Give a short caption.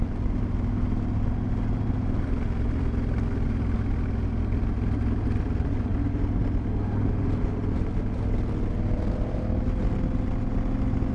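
Cruiser motorcycle engine running steadily at road speed.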